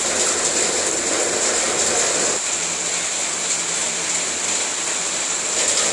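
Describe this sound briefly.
Heavy rain pouring steadily on trees, leaves and ground: a dense, even hiss.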